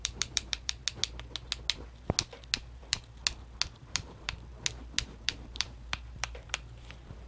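A loaded watercolour paintbrush being tapped against a pencil to flick paint splatter onto the paper: sharp wooden clicks, quick at first, about six or seven a second, then slowing to about three a second until they stop near the end.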